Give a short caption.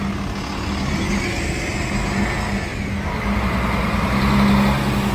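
City buses in street traffic: diesel bus engines running.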